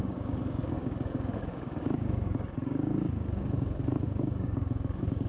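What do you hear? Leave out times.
Small single-cylinder four-stroke engine of a Trailmaster MB200 mini bike running under load on a dirt trail, its note rising and falling with the throttle.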